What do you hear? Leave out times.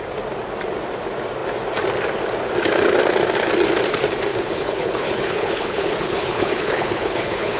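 Model train running on its track.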